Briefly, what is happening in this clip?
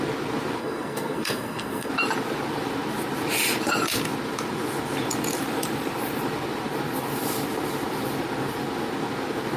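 Art tools and supplies handled on a tabletop: scattered light clicks and knocks.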